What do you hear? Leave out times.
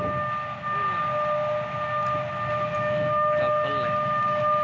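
Pakistan Railways HBU-20 diesel locomotive's air horn, sounding one long steady blast as the train approaches, over a low rumble.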